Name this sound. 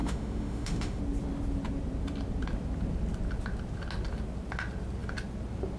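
screwdriver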